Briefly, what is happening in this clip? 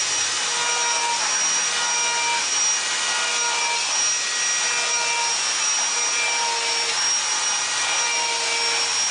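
High-speed rotary carving tool running a burr against wood, grinding out feather detail. It gives a steady high whine over a hiss of abraded wood, with the pitch wavering slightly as the burr bites and eases.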